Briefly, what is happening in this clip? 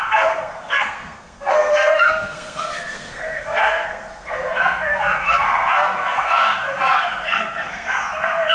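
A pack of beagles baying together, many voices overlapping almost without a break: hounds running a rabbit's track.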